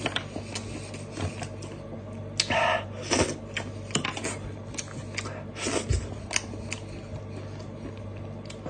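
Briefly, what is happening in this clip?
Close-up sounds of a steamed sheep's head being eaten by hand: chewing and biting, and the meat sucked off the bone.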